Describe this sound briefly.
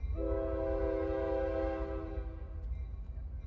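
Air horn of an NS EMD GP60 diesel locomotive, leading an approaching freight train, sounding a multi-note chord in separate blasts.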